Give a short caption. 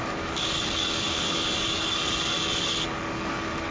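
Yamaha R15 V4's single-cylinder engine held at a steady high pitch near flat out at its top speed of about 140 km/h, mixed with heavy wind rush on the bike-mounted microphone.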